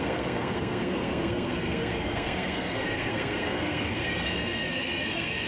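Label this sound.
train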